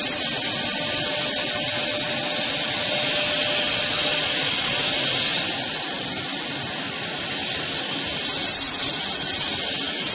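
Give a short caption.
Air-cooled 4.5 kW CNC router spindle running at high speed and cutting into a wood door panel: a loud, steady, high-pitched machine noise.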